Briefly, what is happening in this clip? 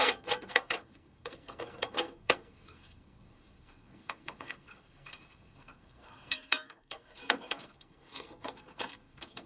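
Small metal parts being handled against a brass model-boat hull: irregular clicks, taps and scraping as a servo and its brass mount are fitted by hand.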